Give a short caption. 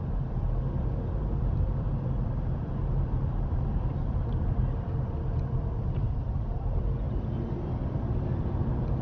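Car driving, heard from inside the cabin: steady low road and engine rumble.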